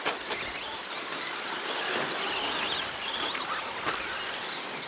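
Several radio-controlled 2WD short course trucks racing, their motors whining and gliding up and down in pitch as they speed up and slow down. A sharp knock about a third of a second in.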